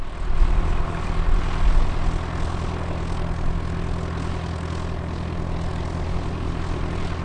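Piston engines and propellers of a twin-engine Britten-Norman BN-2B Islander running steadily, an even low drone.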